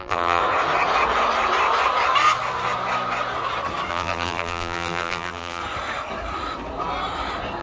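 A flock of white laying hens clucking and squawking, a busy continuous chatter from many birds at once, with a single thump near the end.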